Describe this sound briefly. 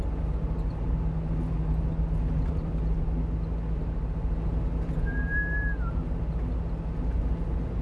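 Steady engine and road drone inside a moving 1-ton box truck's cab at highway speed, with a low hum throughout.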